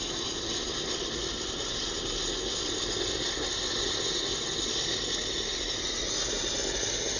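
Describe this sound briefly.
Steam cleaner gun hissing as hot steam is blown through a Yamaha R15's radiator to flush out the dirt left after draining the coolant. Three short blasts.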